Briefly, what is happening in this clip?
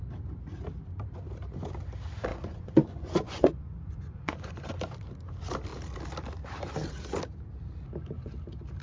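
Handling noises of unpacking and fitting a new plastic washdown pump: packaging crinkling and tearing, with scattered knocks and scrapes of the pump and its fittings.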